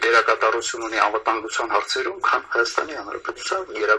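Speech only: a man talking in Armenian, the sound thin and cut off at the low end as if played back through a speaker.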